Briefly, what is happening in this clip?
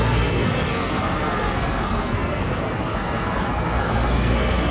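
Cars passing close by on a city street.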